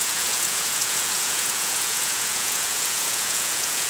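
Heavy rain pouring down, a steady hiss of drops splashing on the ground.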